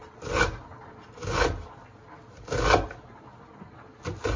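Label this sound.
knife chopping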